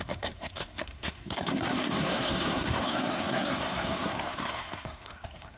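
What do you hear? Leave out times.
Connemara-type pony's hooves cantering on gravel in a quick run of hoofbeats.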